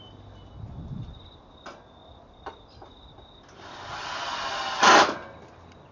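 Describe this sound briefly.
Cordless drill driving screws through galvanised steel ant caps into timber posts, in about five short runs.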